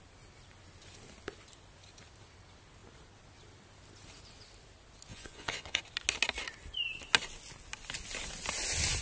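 Footsteps and rustling through thick grass, faint at first and louder from about five and a half seconds in, with scattered clicks. There is one short falling chirp near the middle of that stretch, and heavier rustling with a low rumble near the end.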